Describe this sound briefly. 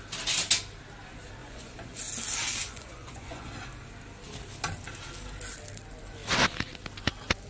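A slotted spatula and a fork scraping and knocking against a flat griddle pan as a toasted sandwich is slid, lifted and stacked. The sounds come as short scrapes and taps.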